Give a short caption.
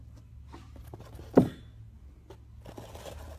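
Light clicks and knocks of small diecast metal model crane parts being handled.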